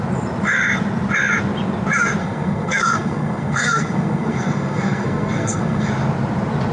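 A crow cawing: five caws in a row, a little under a second apart, starting about half a second in, then a few fainter calls. A low steady hum lies underneath.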